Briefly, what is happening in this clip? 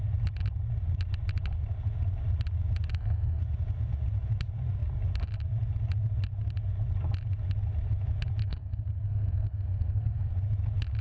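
Polaris Sportsman 570 EPS ATV's single-cylinder engine running steadily at trail speed, a low rumble, with frequent short knocks and rattles as it rides over a gravel track.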